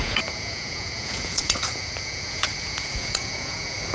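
Crickets chirping steadily in the night air, with several sharp, scattered clicks.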